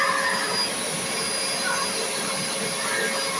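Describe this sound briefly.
Wet-extraction vacuum cleaner running steadily as its upholstery nozzle is drawn over a fabric sofa cushion.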